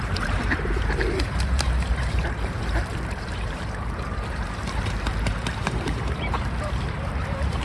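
A flock of gulls and mallard ducks bathing, with splashing and scattered bird calls over a steady low rumble.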